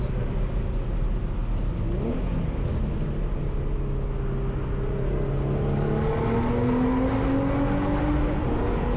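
Twin-turbo Infiniti G35 coupe's 3.5 L VQ35DE V6 with Motordyne exhaust, heard from inside the cabin while driving. It runs steadily, gives a quick rise and fall in pitch about one and a half seconds in, then pulls under acceleration with the pitch climbing slowly through the second half.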